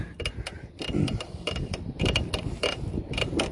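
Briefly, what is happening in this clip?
Footsteps of a person walking on pavement.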